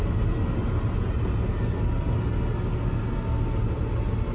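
Volvo B10M bus's mid-mounted six-cylinder diesel engine running, a steady low rumble heard from inside the passenger cabin.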